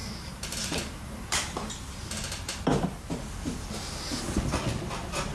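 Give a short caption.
A few scattered light clicks and knocks over a low steady room hum.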